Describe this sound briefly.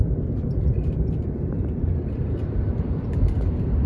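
Wind buffeting the microphone in an uneven low rumble, with scattered small clicks and rustles as a toy poodle tugs and chews at the twigs of a small conifer.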